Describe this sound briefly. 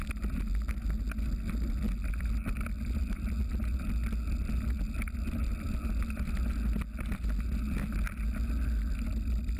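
Loud, steady rumble of wind buffeting an action camera's microphone, mixed with the rattle of a mountain bike riding fast over a rocky dirt singletrack.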